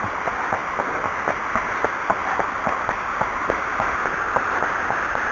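A horse's hooves clopping at a walk on a wet paved road, about two to three footfalls a second, over the steady rush of a ford's running water that grows louder near the end.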